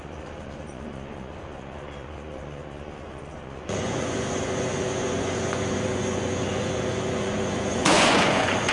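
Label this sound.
explosion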